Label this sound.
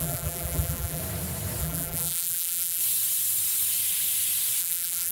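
pressure cooker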